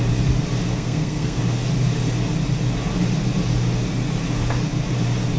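Steady low hum of a running Siemens ultrasound scanner and its cooling fans, with two faint clicks, one about four and a half seconds in and one at the end.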